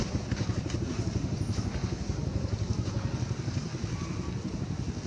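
A small engine running steadily nearby, with a low, rapid, even pulse.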